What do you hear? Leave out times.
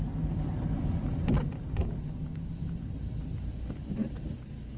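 Car road and engine noise heard from inside the cabin, a steady low rumble that eases as the car slows to a stop in traffic.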